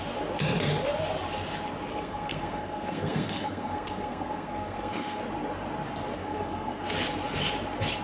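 A sharp double knock about half a second in, then scattered faint clicks and taps of hands handling things on a cloth-covered craft table, over a faint steady hum.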